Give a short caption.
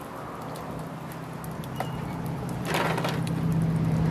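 A low engine hum that grows steadily louder.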